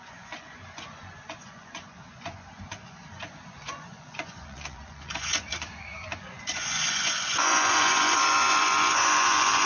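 Aichi 8-day spring-driven pendulum wall clock ticking while its minute hand is turned by hand up to the hour. Then it strikes the hour five times, about a second apart for five o'clock, each stroke ringing and fading.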